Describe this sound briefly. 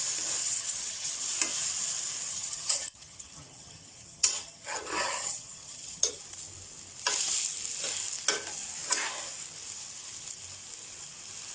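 Spinach and egg omelette sizzling in a non-stick frying pan.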